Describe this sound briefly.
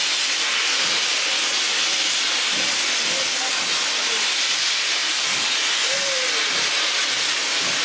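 Loud, steady hiss of steam blowing from a steam locomotive as it starts away.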